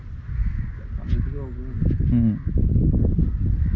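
Wind buffeting the microphone in a low rumble, with two short calls about a second and two seconds in.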